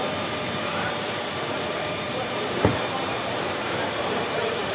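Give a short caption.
Steady assembly-line machinery noise on a factory floor: a constant hiss and hum with faint steady whines.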